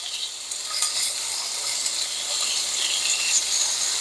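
Chicken thigh pieces sizzling in hot canola oil in a nonstick frying pan on medium-high heat as more pieces are laid in. It is a steady crackling hiss that grows louder about a second in.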